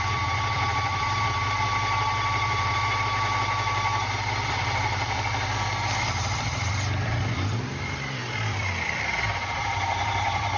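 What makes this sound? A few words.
car engine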